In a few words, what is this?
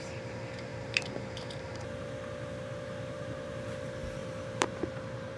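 room hum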